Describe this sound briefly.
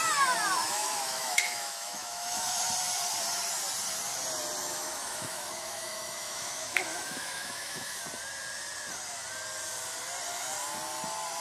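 Apex toy quadcopter's four small motors and propellers whining overhead, the pitch wavering up and down as it is flown.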